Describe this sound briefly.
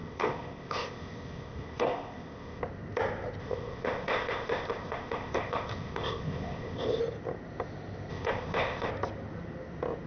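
Kitchen knife chopping garlic cloves on a cutting board. A few single strikes come first.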